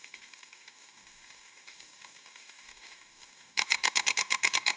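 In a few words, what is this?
paintball marker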